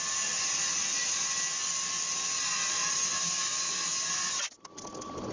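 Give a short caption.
Metalworking power tools on steel in several short cuts, one after another.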